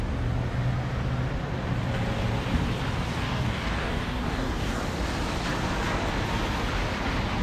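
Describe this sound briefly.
Steady rushing noise of wind over the microphone and tyres on a wet road while cycling in the rain.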